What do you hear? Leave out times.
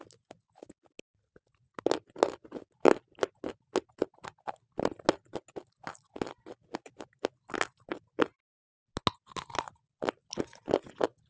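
Close-miked crunching and chewing as a person bites into a hard, chalk-like block: many quick, sharp crunches in runs, broken by a few short pauses.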